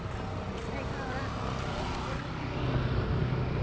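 Road traffic: a steady vehicle engine hum that grows louder about two and a half seconds in, with people talking nearby.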